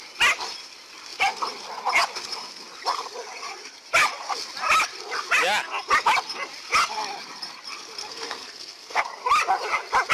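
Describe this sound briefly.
Several small dogs barking and yipping at once in rapid, overlapping volleys, the frenzied barking of a pack attacking a snake.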